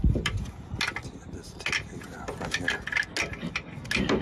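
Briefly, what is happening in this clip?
Metal tools and parts clinking and knocking irregularly, with scattered sharp clicks throughout, as work goes on under the car at the engine and transmission.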